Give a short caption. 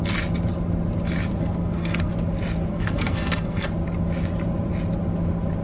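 Potato chips being crunched and chewed by two people, with sharp crisp crunches at irregular intervals. Under them runs the steady low hum of the car's cabin.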